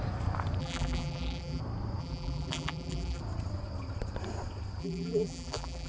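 Crickets trilling steadily in a high, thin band over a low background rumble, with two sharp clicks, one about three seconds in and one near the end.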